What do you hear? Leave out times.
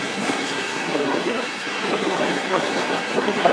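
Freight train of covered hopper cars rolling past close by: a steady rumble of steel wheels on the rails with occasional clicks.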